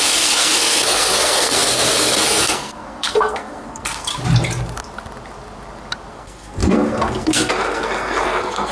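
Water running hard into a bathtub, cutting off sharply about two and a half seconds in. After that, lighter splashing and a thin stream running toward the drain, with a couple of dull thumps.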